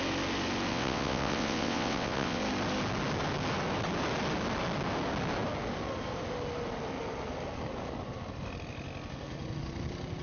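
ATV engine running hard under throttle, heard through a helmet-cam microphone with heavy wind and rushing noise. About six seconds in the engine eases off and the overall level drops a little.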